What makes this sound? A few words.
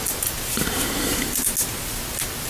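screwdriver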